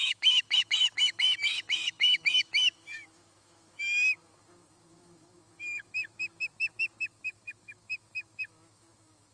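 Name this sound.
osprey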